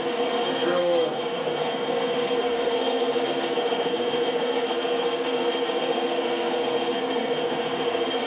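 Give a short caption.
Craftsman wood lathe running at a steady speed with a steady hum, spinning a small cherry workpiece.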